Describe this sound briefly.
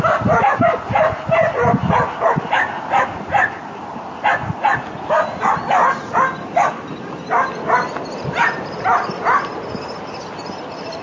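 Border collie yipping and whining in rapid, repeated short calls, the excited noise of a dog made to hold a stay.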